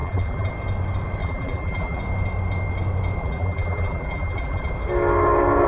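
Amtrak train's locomotive horn sounding one long chord of several notes, starting about four and a half seconds in, over the steady low rumble of the approaching train.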